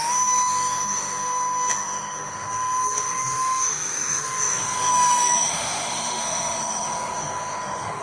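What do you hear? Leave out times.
Electric ducted fan of a 3S-powered RC park-flyer jet whining in flight, a steady high whine over a rushing hiss.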